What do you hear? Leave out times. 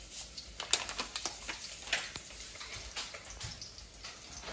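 A plastic bag crinkling with light ticks as sugar is poured from it over chicken in a pot.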